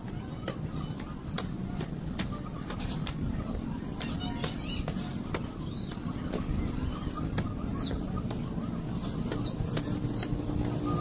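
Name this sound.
hoe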